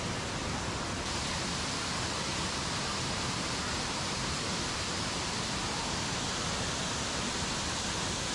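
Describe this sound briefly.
A waterfall's falling water, a steady rush.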